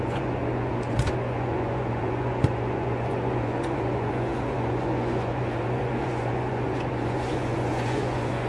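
Steady low mechanical hum of room equipment, with a few faint short clicks and crunches of chewing and handling fried food, and one sharper click about two and a half seconds in.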